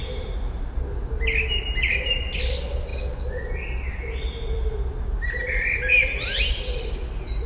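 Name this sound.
bird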